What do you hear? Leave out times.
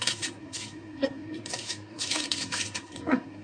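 Scattered light clicks and scraping from a phone and small repair tools being handled, over a steady low hum.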